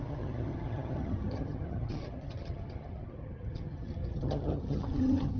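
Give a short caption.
Autocar/Heil Half/Pack garbage truck running a packing cycle.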